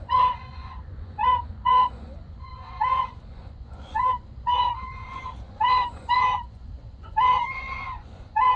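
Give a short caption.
Domestic goose honking over and over.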